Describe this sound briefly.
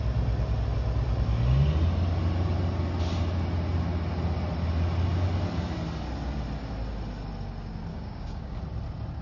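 Heavy dump truck's diesel engine running.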